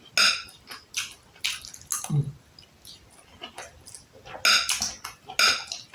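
Close-miked eating sounds from a meal of jollof rice: a string of short, sharp smacks and clicks, several seconds apart and irregular, the loudest two near the end.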